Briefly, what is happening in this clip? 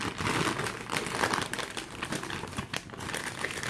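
Clear plastic bag crinkling and rustling as hands squeeze and knead the white slime mix inside it, an irregular crackle with a few brief pauses.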